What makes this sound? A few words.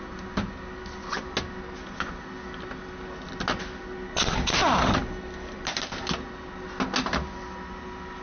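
impact wrench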